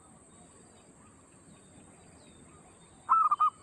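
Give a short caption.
Zebra dove cooing.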